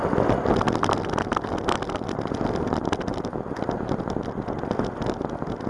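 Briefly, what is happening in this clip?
Wind rushing over the microphone while riding a bicycle along a cracked asphalt road.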